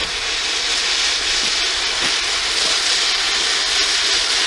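Steady hiss of steam and smoke venting from the open engine bay of an overheating Volvo 940, whose exhaust system is glowing hot, over a low rumble.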